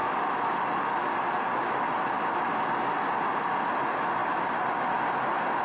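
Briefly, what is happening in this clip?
Bernz-O-Matic air/propane hand torch firing into a small furnace, a steady, even rush of burning gas as it heats a graphite crucible to melt silver.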